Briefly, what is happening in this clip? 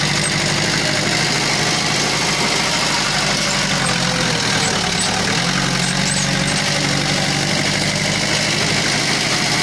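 Diesel engine of heavy earthmoving equipment running steadily.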